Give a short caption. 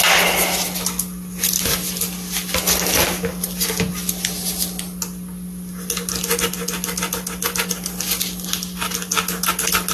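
A knife cutting through a rubber radiator hose by hand to trim off its extra end: a run of small crackling ticks and scrapes. A few sharper knocks come from handling.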